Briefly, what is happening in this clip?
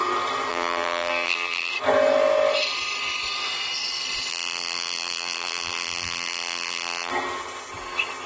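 Band saw cutting small wooden crankbait blanks: the blade running through wood, fairly quiet and changing in tone from cut to cut.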